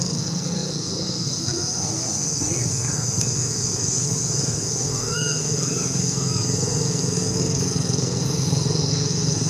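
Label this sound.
insects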